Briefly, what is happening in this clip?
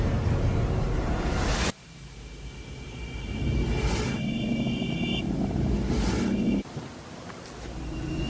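Experimental noise soundtrack.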